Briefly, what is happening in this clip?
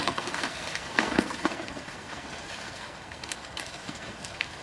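Palm fronds rustling and bamboo poles knocking as the fronds are handled and laid onto a small bamboo-framed roof.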